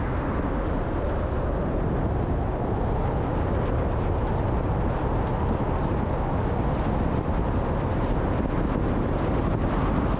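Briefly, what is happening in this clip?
Steady road and wind noise of a car driving along, with tyre rumble low down and wind hiss on the microphone.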